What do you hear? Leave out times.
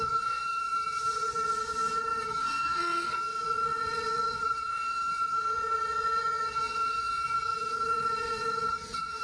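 Datron M8Cube high-speed spindle driving an end mill through aluminium: a loud, steady cutting whine made of several fixed high tones.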